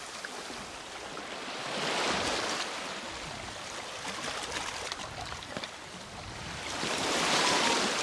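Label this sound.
sea waves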